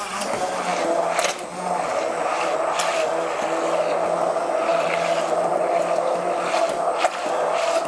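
Electric stick blender running in a glass bowl, puréeing strawberries with cream cheese: a steady motor hum that dips briefly about one and a half seconds in and again near the end.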